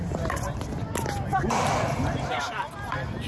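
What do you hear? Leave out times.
Pickleball paddles striking a plastic ball in a rally: a run of sharp pops at irregular intervals, some from neighbouring courts, over a murmur of players' voices.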